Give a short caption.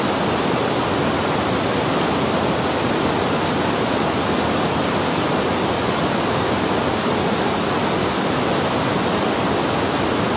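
River water pouring over a low weir: a loud, steady rush of falling water.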